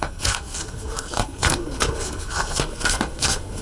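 A deck of tarot cards being shuffled by hand: a run of short, irregular flicks and slaps of card against card, several a second.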